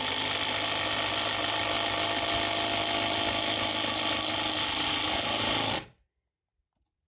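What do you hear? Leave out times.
Hilti SID 4-A22 cordless impact driver hammering long screws with washers into a timber beam.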